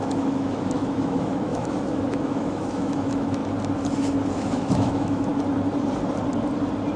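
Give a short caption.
Mercedes-Benz Sprinter minibus heard from inside the passenger cabin while driving: a steady engine hum with road and body noise.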